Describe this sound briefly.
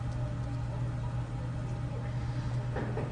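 Steady low hum of restaurant ventilation, with a couple of light clinks of utensils on dishes.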